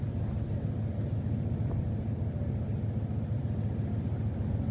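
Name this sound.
boat engine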